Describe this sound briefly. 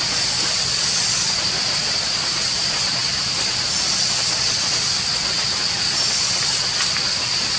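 Steady high-pitched drone of insects, one unbroken tone, over a faint low hum.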